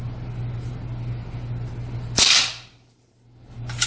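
A single shot from an AirForce Talon pre-charged pneumatic air rifle: one sharp crack about two and a half seconds in, with a short echo, over a steady low hum. A few light clicks follow near the end.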